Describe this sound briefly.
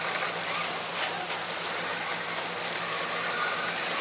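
Steady wash of sea surf against the breakwater's concrete tetrapods.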